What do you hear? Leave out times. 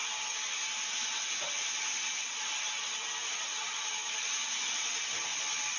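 Sawmill band saw running and cutting a sengon log lengthwise into boards: a steady, loud noise of the blade running through the wood.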